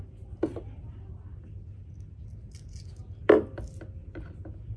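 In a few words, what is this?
handling wires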